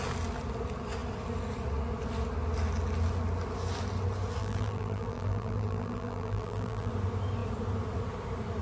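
A swarm of honey bees in flight, buzzing in a steady hum as they mill around their cluster.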